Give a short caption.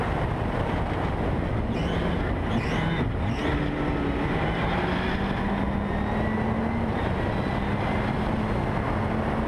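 A rally car accelerates hard through the gears on a gravel road. The engine note climbs and drops back with each quick upshift over a steady hiss of tyres on gravel.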